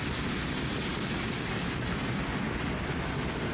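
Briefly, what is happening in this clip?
Freight train locomotive horn sounding two blasts.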